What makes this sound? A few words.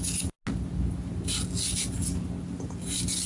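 knife cutting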